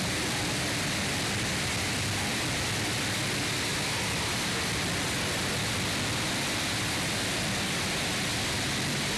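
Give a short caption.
Falling rain, a steady hiss, boosted so loud that it clips into harsh, distorted static-like noise.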